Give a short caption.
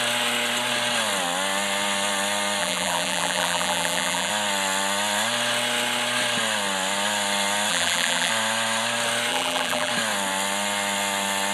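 Gas-powered ice auger running under load as it bores down through ice over two feet thick, its engine pitch rising and dropping back several times as the bit cuts.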